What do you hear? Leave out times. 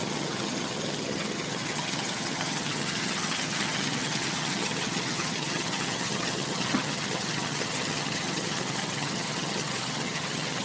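Steady rush of water and muddy slurry pouring through a high banker's hopper and sluice, over the steady running of a Honda gasoline water pump engine. There are a couple of brief knocks along the way.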